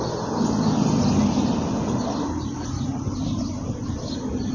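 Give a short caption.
Road traffic going past, a steady low rumble of cars.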